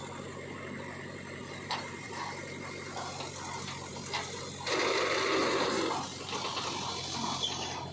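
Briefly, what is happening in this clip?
Load of dry soil sliding and pouring out of a tractor's hydraulic tipping trailer as the bed is raised.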